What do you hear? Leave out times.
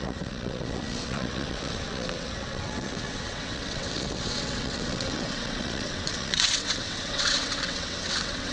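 Caterpillar 320D hydraulic excavator's diesel engine running steadily under load as it digs and swings.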